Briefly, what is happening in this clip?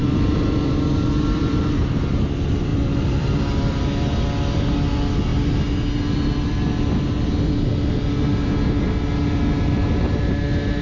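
Moped engines running at steady cruising speed, heard from on board one of them, with a low wind rumble on the microphone.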